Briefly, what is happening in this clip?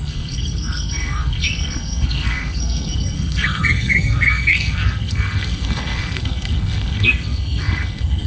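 Birds calling in the mangroves: many short repeated calls and quick high trills over a steady low rumble.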